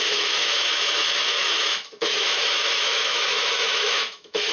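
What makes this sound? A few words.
blender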